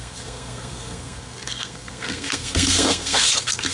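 Cardstock being handled on a craft desk: near-quiet at first with one faint tick, then rustling and scraping of the card against the table from a little past halfway.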